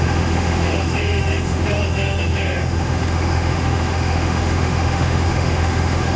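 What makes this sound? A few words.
diesel engine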